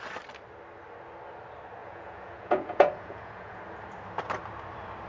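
Handling noise as a cardboard timing-belt box is opened and a new rubber timing belt is slid out of it, with two sharp knocks close together about two and a half seconds in and a quicker pair of clicks near five seconds.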